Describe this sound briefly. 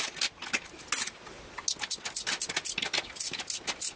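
British £1 and £2 coins clinking against one another and sliding on a desk as they are sorted by hand: a rapid run of metallic clicks with short pauses.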